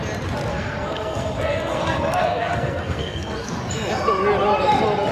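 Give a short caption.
A basketball being dribbled on a hardwood gym court, with background voices.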